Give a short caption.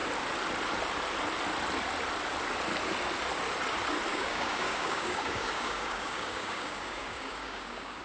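Steady rush of running water from a waterfall spilling into a pool.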